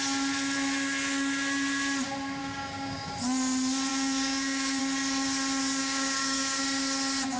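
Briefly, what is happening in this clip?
Lima Shay geared steam locomotives blowing their steam whistles.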